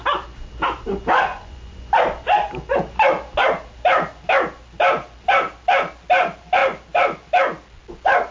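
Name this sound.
dog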